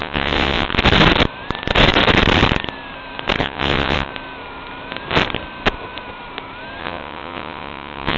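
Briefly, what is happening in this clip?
Audio from an analog FPV video link recorded by goggle DVR.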